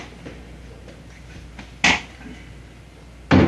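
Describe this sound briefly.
Four short knocks and clatters of things being handled inside an emptied refrigerator, as its shelves and bins are cleaned.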